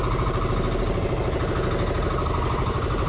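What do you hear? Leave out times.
Fishing boat's engine running steadily and loudly close by.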